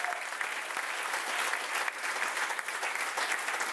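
Many people applauding steadily, a dense patter of hand claps.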